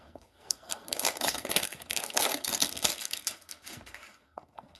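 Plastic shrink wrap being torn and crinkled off a cardboard trading-card hanger box. The crackling is densest for a couple of seconds after the first second and dies away about four seconds in, with one sharp click near the end.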